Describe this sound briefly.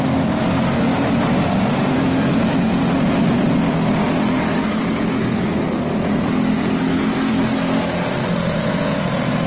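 A pack of quarter midget race cars running together, their single-cylinder Briggs & Stratton Animal engines making a steady, overlapping drone with no break.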